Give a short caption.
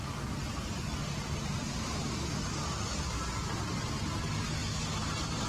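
Steady low rumble of road traffic, with no bird calls heard.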